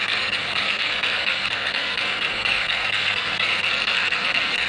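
Spirit box radio sweeping with no answer coming through: a steady, loud hiss of static with a faint low hum underneath.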